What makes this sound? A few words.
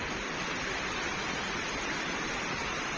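rain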